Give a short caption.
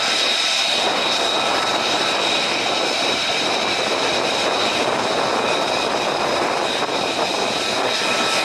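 Jet engines of a formation of F-35 fighters and transport aircraft taxiing.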